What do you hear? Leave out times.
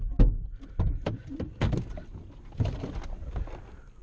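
Pistol shots fired during a vehicle drill.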